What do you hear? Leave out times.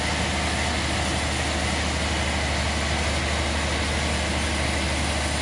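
Large sawmill band saw running steadily while its blade cuts through a gnarled wood slab: a constant loud machine drone with a steady high whine.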